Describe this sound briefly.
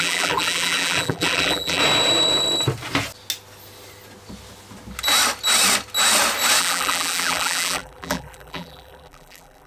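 Cordless drill driver driving wood screws into chipboard cabinet panels in three runs. Each run opens with short, quick trigger pulses and ends in a longer steady spin as the screw goes home.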